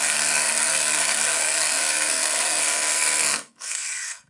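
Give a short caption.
Bosch power drill boring a half-inch hole into rock-hard concrete.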